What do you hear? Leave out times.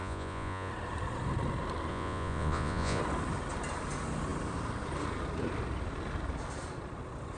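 Honda XRE 190 motorcycle's single-cylinder engine running at low speed while riding, heard from the bike's onboard camera, with a steady rush of wind and road noise.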